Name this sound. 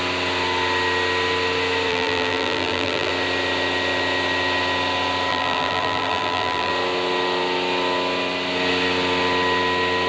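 milking machinery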